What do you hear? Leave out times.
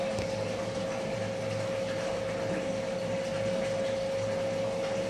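Aquarium pump running, a constant hum over a steady hiss of moving water.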